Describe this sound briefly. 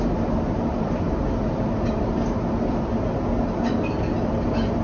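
Steady airliner cabin noise in cruise.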